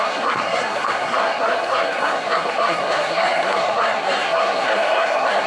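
O scale MTH 4-6-4 New Haven Hudson model steam locomotive running, its onboard sound system chuffing in a quick, even rhythm over a steady hum.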